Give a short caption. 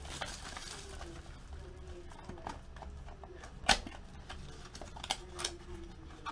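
Sports-card packaging being handled and opened by hand: plastic wrapping crinkling and tearing, with scattered sharp ticks and clicks.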